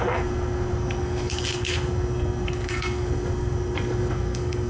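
Small metal hardware (washers, springs, bolts and nuts) clicking and clinking against each other and the workbench as it is picked up and handled, a few scattered sharp clicks, over a steady faint hum.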